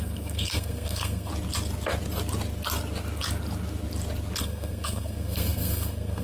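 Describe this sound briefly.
Close-up chewing and biting as grilled lamb chops are eaten off the bone by hand, with many short mouth clicks and smacks at irregular intervals. A steady low hum runs underneath.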